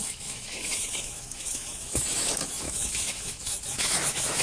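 Rustling and scraping of dry sticks and branches being handled, with small scattered clicks and one sharper click about two seconds in.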